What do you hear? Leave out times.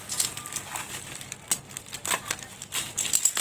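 Black plastic bubble wrap and clear plastic lure sleeves crinkling and rustling as hands unwrap and handle them, in irregular spells with a few short quieter pauses.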